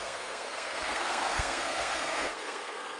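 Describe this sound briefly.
Water of a shallow hill stream running over and around rocks.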